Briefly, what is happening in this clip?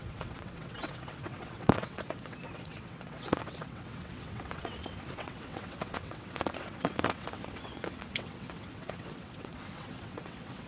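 Steady rain falling, with scattered sharp taps and clicks standing out above the patter.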